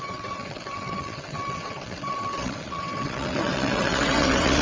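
Dump truck's reversing alarm beeping in an even, repeating pattern, which stops a little over three seconds in as the truck's diesel engine revs up and runs louder with a steady hum and a high whine.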